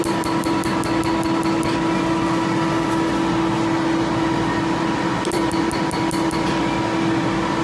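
PicoSure picosecond laser firing on tattooed skin: runs of sharp, snapping clicks about five a second, one pulse per click, in a burst of about two seconds near the start, another about five and a half seconds in and a few more near the end. A steady hum from the laser unit runs underneath.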